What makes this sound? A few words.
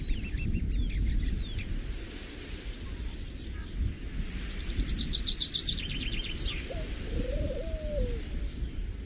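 songbird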